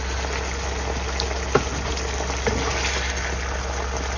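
Prawns simmering in their juices in a frying pan, a soft steady bubbling hiss, with a wooden spatula knocking against the pan a couple of times, the clearest knock a little under two seconds in. A low steady hum runs underneath.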